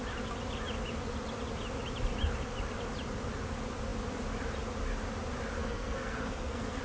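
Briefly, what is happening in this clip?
Honeybees buzzing steadily among almond blossoms, a low continuous hum of many wings. A bird chirps in short quick series several times, and there are a few brief low bumps.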